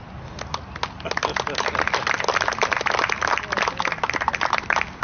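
An audience clapping: a patter of hand claps that starts about half a second in, grows to a steady round of applause, and dies away just before the end.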